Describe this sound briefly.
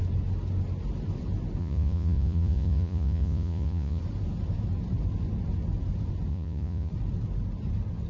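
Toyota Camry driving: a steady low road and engine rumble that swells and eases gently, with a couple of faint clicks.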